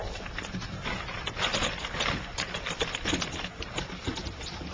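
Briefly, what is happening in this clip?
Puppies' paws pattering and scrabbling on the wooden slats and boards of an obstacle-course bridge and platform: many quick light knocks.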